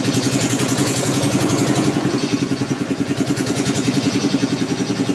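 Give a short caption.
Small walk-behind double-drum road roller's engine running at a steady idle.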